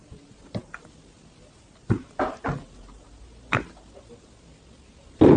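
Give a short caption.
Brief wooden knocks and taps of a wooden rolling pin handled and set against a wooden board and guide slats while rolling out clay. The knocks come one at a time with quiet between.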